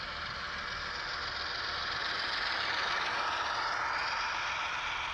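HO scale model train running past on the layout, its wheels and running gear making a steady mechanical rush that grows louder to a peak around the middle and then eases off.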